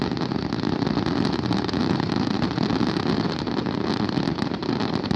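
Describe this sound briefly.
Fireworks display: a dense, continuous barrage of rapid bangs and crackles that blur together into a steady rumble.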